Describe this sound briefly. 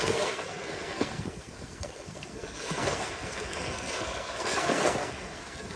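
Ocean surf breaking on a beach.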